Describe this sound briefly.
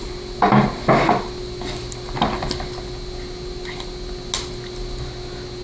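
A few light knocks and clicks in a small room over a steady low hum.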